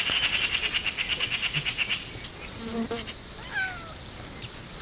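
A high, rapid trill of about ten pulses a second, which stops about two seconds in. Near the end, a domestic cat gives one short falling meow.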